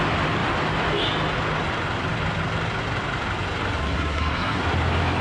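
Hino Dutro 110MD car-carrier truck's diesel engine running as the truck creeps along, a steady low drone that grows louder near the end.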